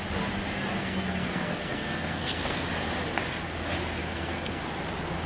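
A car engine idling with a steady low hum, with faint voices in the background.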